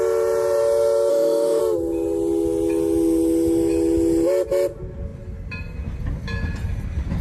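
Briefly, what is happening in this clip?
East Broad Top three-foot-gauge steam locomotive approaching with its bell ringing at an even beat.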